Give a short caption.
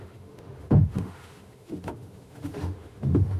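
Water sloshing and slapping against a small rowboat, in many irregular short splashes over a steady wash of water and wind.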